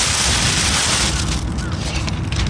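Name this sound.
plastic bag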